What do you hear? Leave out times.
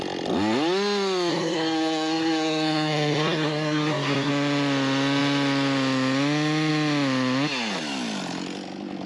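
Husqvarna 562 XP two-stroke chainsaw making cuts in wood.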